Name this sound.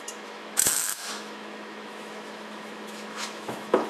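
welder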